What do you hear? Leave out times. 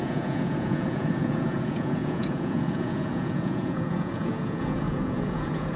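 A grill running, with a steady low roar under the fish fillets cooking on its grates.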